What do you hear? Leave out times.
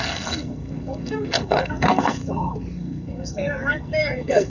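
Aerosol can of whipped cream spraying.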